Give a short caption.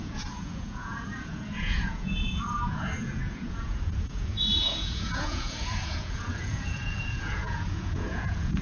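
A cricket trilling.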